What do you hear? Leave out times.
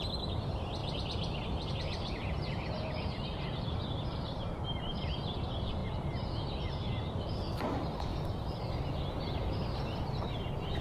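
Chef's knife chopping onion and green pepper on a plastic cutting board: sharp knocks of the blade on the board.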